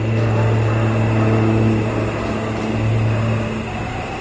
桃米里水上巷3-3號, 埔里鎮 - Thunder sound
Thunder and rain, Play majiang, Sound of insects, Dogs barking
Zoom H2n MS+XY